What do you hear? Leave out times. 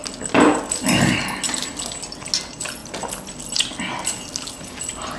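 Two people eating rice and chicken curry by hand from steel plates: chewing and mouth noises, fingers scooping and mixing rice against the metal plates, and rings clinking on the steel, in scattered short bursts with a few brief low throaty sounds.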